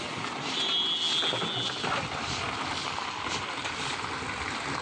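Crushed ice flung from plastic baskets, showering and clattering onto the asphalt road, over the steady noise of a running vehicle engine.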